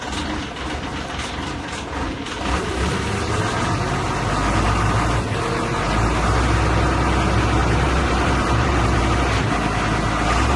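Forklift engine running steadily as the forklift, loaded with a large stone block, drives slowly onto a laminated glass panel. Its low rumble grows louder about two and a half to three and a half seconds in.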